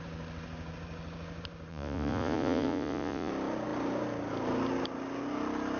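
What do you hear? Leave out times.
Club Car XRT1550 side-by-side's engine pulling under load up a grassy hill, its pitch rising and falling with the throttle.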